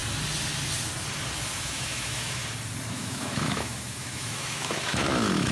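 Small petrol engine of a backpack brush cutter being pull-started: a sharp yank on the recoil starter about five seconds in, with the engine cranking over and its pitch falling away, over a steady low hum.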